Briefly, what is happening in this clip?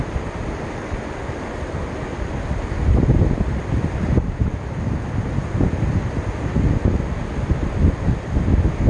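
A steady rushing noise.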